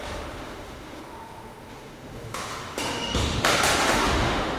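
Badminton rally: sharp racket strikes on the shuttlecock and players' feet thudding and landing on the hall floor. The sounds start about two and a half seconds in and grow louder and denser from about three and a half seconds in, around a jumping overhead shot.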